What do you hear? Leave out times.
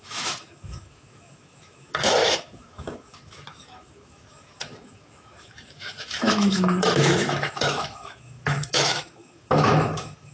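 Dishes and cutlery clinking and scraping in short, irregular bursts, with quiet gaps between.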